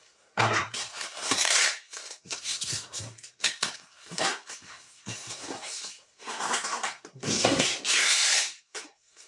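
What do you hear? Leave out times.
Clear packing tape pulled off a handheld tape dispenser in several loud rips, mixed with the rustle and crinkle of bubble wrap being handled and folded around a box.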